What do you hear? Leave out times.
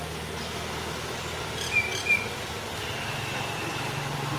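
Low hum of a motor vehicle engine, its pitch shifting slowly.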